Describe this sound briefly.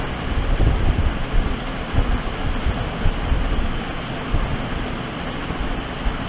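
Steady background noise of the recording: a low rumble with an even hiss, with no distinct events.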